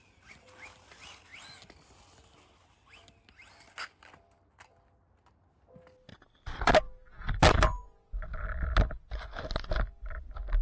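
Brushless RC truck driving, heard through an action camera mounted on its chassis: faint at first, then from about two-thirds in, loud bursts of rumbling, rattling drivetrain and tyre noise as it speeds up and slows.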